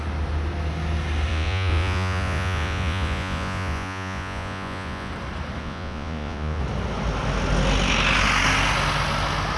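Road traffic: a steady low engine rumble, with a vehicle passing close near the end, its engine and tyre noise swelling and then fading.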